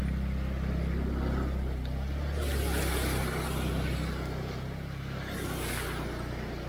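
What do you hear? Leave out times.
A TVS Ntorq 125 scooter's single-cylinder engine runs at low speed with a steady low hum as the scooter rides through flood water.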